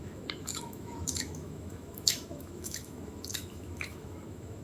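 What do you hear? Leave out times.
Close-up chewing and lip smacking of someone eating rice and mutton curry by hand.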